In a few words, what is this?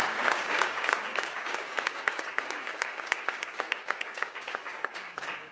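applause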